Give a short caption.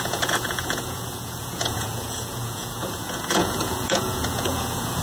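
Scattered light clicks and taps of a screwdriver on the metal chassis of a 1973 Admiral color TV as a part that is fighting back is worked loose.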